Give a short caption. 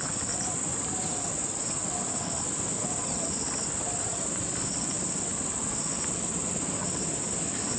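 Steady high-pitched drone of insects in the forest.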